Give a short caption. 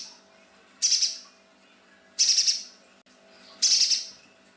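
Pijantung gunung spiderhunter calling.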